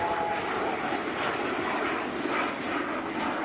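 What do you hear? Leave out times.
Jet noise from a Belgian Air Force F-16's single turbofan engine, loud and continuous as it flies its display.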